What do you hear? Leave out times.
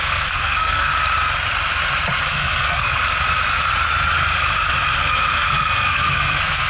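Small trail motorcycle engines running at low speed on a rough dirt track, the pitch rising and falling gently as the throttle is worked. The engine sound is mixed with steady rushing noise from the ride.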